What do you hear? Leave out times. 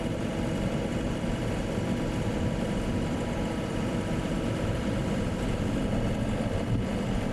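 Case CX39B mini excavator's diesel engine running steadily, heard up close from on the machine.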